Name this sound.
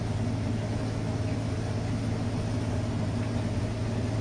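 machine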